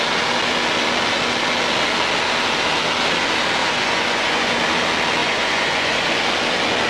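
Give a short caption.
Steady drone of a small propeller aircraft in flight, heard from inside the cabin: an even rush of engine, propeller and airflow noise with a low constant hum underneath.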